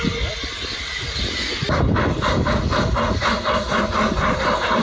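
Exhaust chuffs of the narrow-gauge steam locomotives Eureka and Glenbrook working a train. An even beat of about four chuffs a second starts about two seconds in, over a low rumble.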